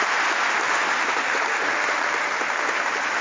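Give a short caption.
Wedding congregation applauding steadily, many hands clapping at once, greeting the newlyweds' kiss just after they are pronounced husband and wife.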